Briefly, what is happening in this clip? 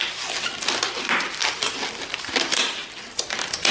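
Packaging crinkling and rustling as it is handled by gloved hands.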